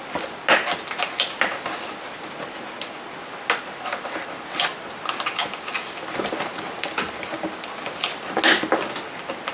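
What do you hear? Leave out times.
Scattered clicks and knocks of small laptop parts being handled.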